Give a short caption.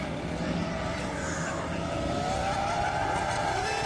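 Radio-controlled racing catamarans running flat out on the water: several high motor whines overlapping and sliding up and down in pitch as the boats race and turn the buoys, over the hiss of spray.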